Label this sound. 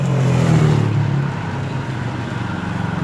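motorcycle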